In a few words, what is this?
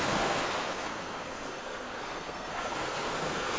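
waves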